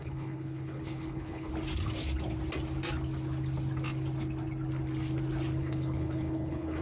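Boat motor running steadily at low speed, a low even hum, with water lapping against the hull. A short splash-like rush comes about two seconds in, then two sharp clicks.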